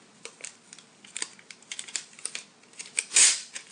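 Adhesive tape handled on a tape dispenser: small crackling clicks as the tape is worked, then one loud, short rip of tape pulled off the roll a little over three seconds in.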